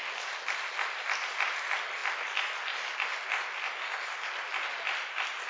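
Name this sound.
applause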